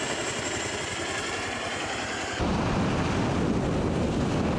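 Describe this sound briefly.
Boeing MH-47G Chinook tandem-rotor helicopter running on the ground and in flight, its rotor and engine noise changing abruptly from shot to shot; in one shot a faint high whine falls slowly in pitch.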